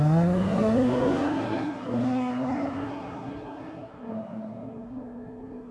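BMW M340i Touring's turbocharged straight-six accelerating hard, the revs climbing and dropping back at two upshifts, about one and a half and four seconds in, then holding steady as the sound grows fainter.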